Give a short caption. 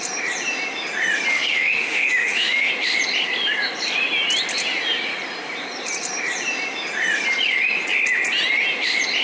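Many songbirds chirping and whistling together.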